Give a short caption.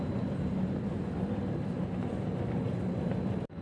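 Steady mechanical din of a PVC mesh anti-slip mat production line running.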